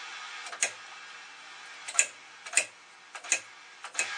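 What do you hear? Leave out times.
Vintage Capehart 325 tube television being tuned.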